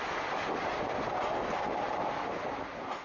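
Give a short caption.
Indian Railways passenger coaches rolling past at speed, the wheels clattering over the rail joints in a steady stream of clicks.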